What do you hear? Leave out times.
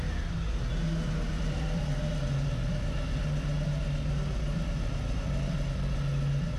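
Touring motorcycle engine running at low speed as the bike rides up close.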